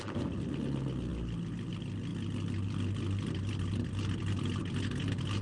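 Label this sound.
car engine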